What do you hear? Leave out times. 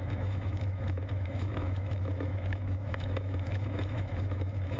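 Steady, loud low rumble of riding noise picked up by a seat-post-mounted GoPro Hero 2 in its sealed housing as the bicycle rolls along wet pavement.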